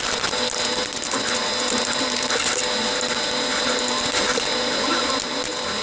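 Small screwdriver and fingers clicking and scraping on the chassis of a model steam locomotive as it is taken apart: irregular light clicks with a few sharper ones.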